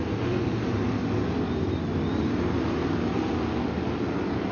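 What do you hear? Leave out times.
A pack of BriSCA F1 stock cars racing around a shale oval, their big V8 engines running together in a loud, continuous din, with faint rises in pitch as engines rev.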